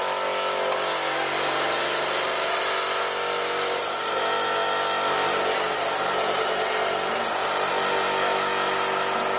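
A vacuum-forming machine's vacuum pump running with a steady, loud hum, drawing the heated thermoplastic sheet down over the mould.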